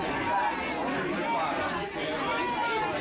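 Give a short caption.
Several people talking over one another: steady overlapping chatter with no single clear voice.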